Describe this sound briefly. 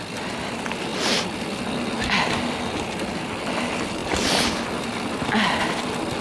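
Mountain bike rolling along a dirt trail: steady tyre and drivetrain noise, with four brief louder bursts as the ride goes on.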